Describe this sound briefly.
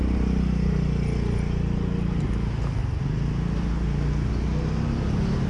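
A motor vehicle engine running close by.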